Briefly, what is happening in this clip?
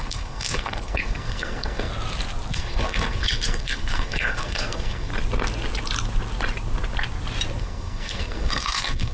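Cooked crayfish shells cracking and crackling as they are pulled apart by hand, mixed with close-up chewing.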